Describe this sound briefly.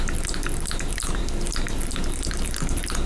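Close-miked wet mouth sounds from spit painting: rapid, continuous clicking, smacking and licking.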